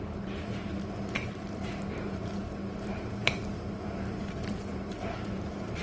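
Wooden chopsticks tossing and stirring sauce-coated noodles in a bowl: soft wet squishing, with two sharp clicks about a second and a half and three seconds in.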